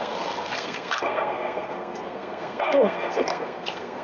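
Steady outdoor wind and sea noise as a spinning rod is cast off a pier, with a brief sharp sound about a second in.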